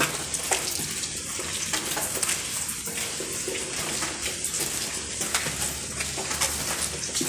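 Water dripping and pattering in a concrete tunnel: a steady crackle of many small, irregular ticks and taps.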